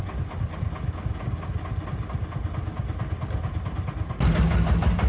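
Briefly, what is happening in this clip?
Diesel engines of a Komatsu PC200 excavator and idling three-wheeled công nông trucks running steadily.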